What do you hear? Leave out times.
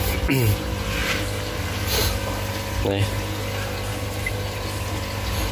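A steady low hum runs throughout.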